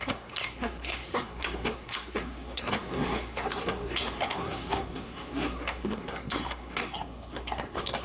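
Metal chopsticks clicking and tapping against ceramic bowls while noodles are eaten, with chewing noises; many short, sharp clicks, a few each second.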